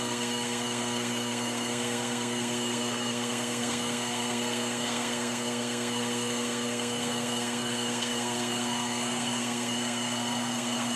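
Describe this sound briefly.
Wood lathe running with a steady motor hum and whine, spinning a hickory workpiece. In the later part, a turning tool cutting into the spinning hickory adds short spells of higher hiss.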